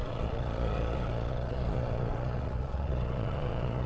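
Motorcycle engine running at a steady speed while riding, a constant low hum.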